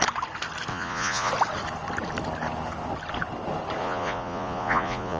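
Water sloshing and splashing close to the microphone, with scattered sharp clicks and rustles over a steady hiss, as a wolf moves through shallow lake water.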